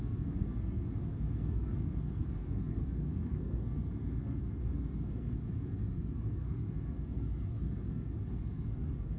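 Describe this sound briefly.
Steady low rumble of a Boeing 737-900ER's engines and airflow heard inside the passenger cabin.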